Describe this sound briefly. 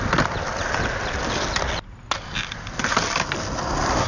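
Skateboard wheels rolling on asphalt and concrete.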